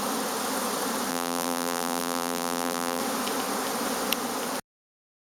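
Dense, steady buzzing of many Carniolan honeybees flying around the hive entrances: busy foraging traffic. It cuts off suddenly about five seconds in.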